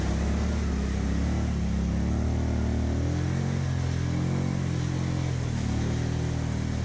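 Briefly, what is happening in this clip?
ATV engine, heard close up from a camera on the quad, running under load with its note rising and falling as the throttle is worked while it drives through muddy water, with water and mud splashing.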